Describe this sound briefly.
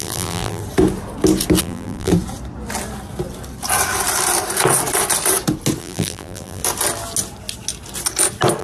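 Coins and filled paper coin rolls being handled on a tabletop: irregular clinks and knocks as rolls are picked up and set down.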